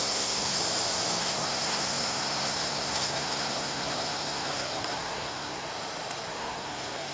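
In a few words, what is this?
insects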